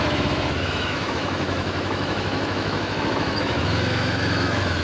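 Honda CB400X parallel-twin motorcycle engine running with a steady low note that grows louder for about a second near the end.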